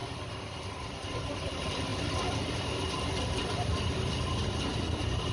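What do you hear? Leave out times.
Saw mill machinery running.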